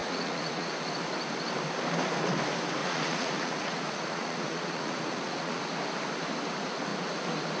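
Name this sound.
waterfall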